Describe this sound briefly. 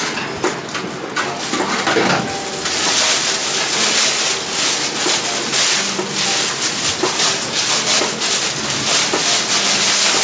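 Kitchen clatter while cooking: utensils and pans knocking and clinking over and over.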